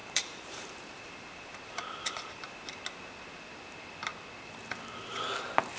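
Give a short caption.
A screwdriver working a grip-frame screw out of a Colt Open Top revolver: faint, scattered small metallic clicks and handling taps.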